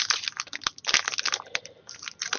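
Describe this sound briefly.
Foil wrapper of a 2012-13 Panini basketball trading-card pack crinkling and tearing as it is ripped open by hand, in several crackly bursts with short pauses.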